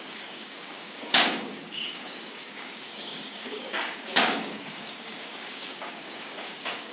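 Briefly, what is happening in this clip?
Steady hiss of rain falling, with five sharp taps spread through it.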